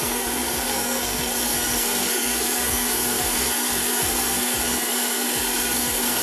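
Electric stand mixer running steadily at high speed, whisking eggs and sugar until they thicken and rise in volume for a cake batter. It makes an even motor whir with a constant hum.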